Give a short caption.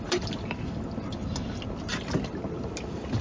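A person eating in a vehicle cabin: faint chewing and handling of a burrito and a small salsa cup over a low steady cabin hum.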